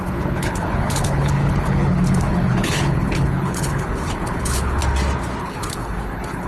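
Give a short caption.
Screws being driven by hand screwdriver into a perforated sheet-metal tray: irregular small metallic clicks and scrapes, over a steady low hum.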